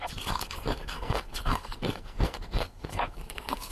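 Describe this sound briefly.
Crushed ice being bitten and chewed, an irregular run of sharp crunches.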